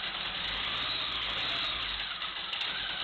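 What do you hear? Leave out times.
1975 Honda GL1000 Gold Wing's flat-four engine running at a fast idle.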